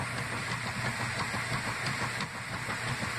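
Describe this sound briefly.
A 1997 Kenmore top-loading washer agitating a load. Its motor and transmission hum steadily under the churning and sloshing of water and clothes.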